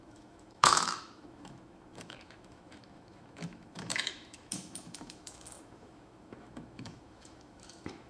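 Sharp metallic clinks and clicks of small hardware being handled on the fader section of an Avid SC48 mixing console: one loud clink about half a second in that rings briefly, then a cluster of lighter clicks and clinks around the middle.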